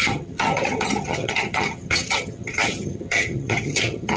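Spoon stirring a thick mayonnaise and chilli garlic sauce in a plastic bowl: irregular clicks and scrapes against the bowl, a few a second, over a faint low hum.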